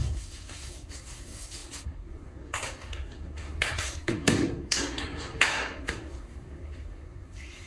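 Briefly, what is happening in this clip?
A hand rubbing gritty exfoliating body scrub over a wet forearm.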